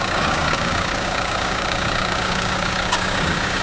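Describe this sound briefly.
Dacia Duster engine running steadily at a slow crawl, a low even hum as the SUV creeps over roots and rocks in low speed.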